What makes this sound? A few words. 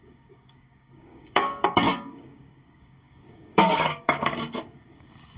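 metal pan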